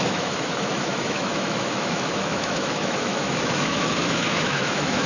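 Steady outdoor traffic noise with a car engine running, growing a little louder in the second half, and a short knock just after the start.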